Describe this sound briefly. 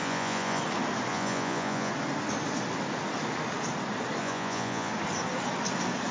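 Steady city street noise, a constant hum of traffic.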